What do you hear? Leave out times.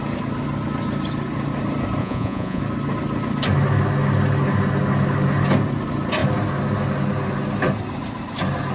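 Tractor engine running steadily, driving a PTO wood chipper.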